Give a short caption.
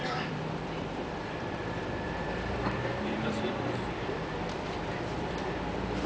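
Orion VII Next Generation diesel-electric hybrid bus heard from inside while driving: a steady drivetrain hum whose pitch steps up and down with speed.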